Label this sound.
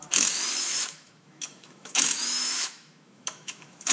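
impact gun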